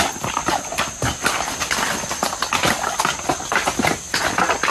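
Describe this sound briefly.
A horse's hooves clopping and clattering unevenly on loose rocks and dirt as it walks down a stony trail.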